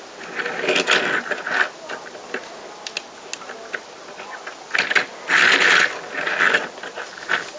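Plastic building bricks of a Sluban toy truck clicking and rubbing as it is turned over in the hands: scattered light clicks, with a louder brief rustle around five to six seconds in.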